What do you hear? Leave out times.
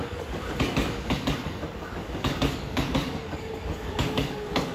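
E257 series 2000 electric train rolling into a station platform.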